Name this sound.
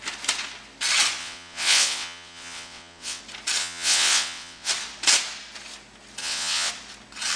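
knife cutting paper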